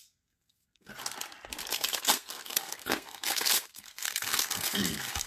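Plastic toy packaging crinkling and tearing as it is handled and pulled open, a dense run of irregular crackles that starts about half a second in.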